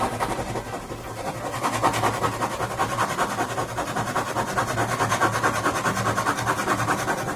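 Ballpoint pen hatching on paper: quick, even back-and-forth scratching strokes, several a second, steady through most of the stretch.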